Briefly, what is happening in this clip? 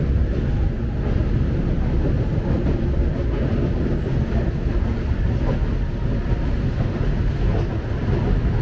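Budapest Millennium Underground (M1) metro car running between stations, heard from inside the car: a steady, loud rumble of wheels on rail with faint steady whines above it.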